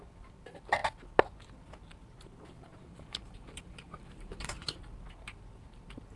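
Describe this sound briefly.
Close-up eating and drinking sounds: scattered small clicks and crunches of chewing, with sips from a paper cup.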